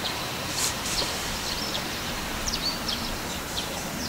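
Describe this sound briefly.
Small birds chirping, with many short high calls scattered throughout, over a low steady hum.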